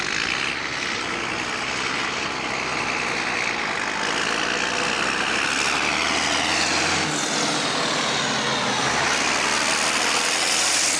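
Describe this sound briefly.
International Harvester 3588 2+2 tractor's DT-466B six-cylinder turbo diesel running as the tractor drives.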